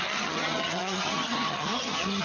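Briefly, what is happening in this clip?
Several 1/5-scale gas RC trucks racing, their small two-stroke engines revving up and down. Their pitches rise and fall and overlap without a break.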